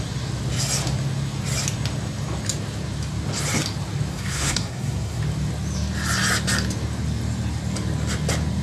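A hand peeler scraping strips of skin off a firm papaya, in short scraping strokes roughly once a second, with a double stroke about six seconds in.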